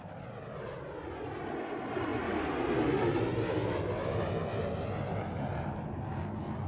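An airplane flying over, its engine noise swelling to a peak about halfway through and then slowly fading.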